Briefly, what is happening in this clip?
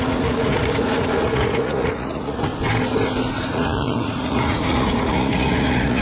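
Norwood Lumberlite ML26 band sawmill running steadily, its engine and band blade cutting through a maple log.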